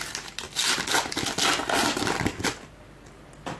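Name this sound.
card packet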